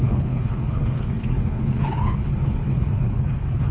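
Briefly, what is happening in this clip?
Steady low hum of a car's engine and cabin noise.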